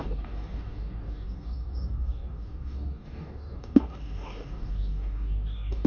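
Outdoor breeze rumbling low on the microphone, with a small bird chirping a quick run of short high notes in the first half. Two sharp clicks cut through, the louder about three and a half seconds in and another near the end.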